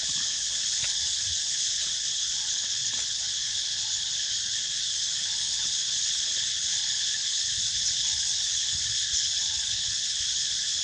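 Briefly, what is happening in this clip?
Steady insect chorus in a forest, a continuous drone in several high pitches over a low rumble.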